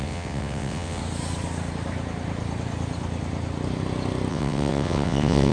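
Mini FPV racing quadcopter (KingKong Fly Egg 130) with 1105 brushless motors buzzing in flight: a steady multi-toned hum that grows louder from about four seconds in as the quad comes closer.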